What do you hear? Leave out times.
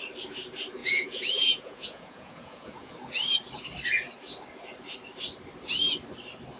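Male domestic canary calling.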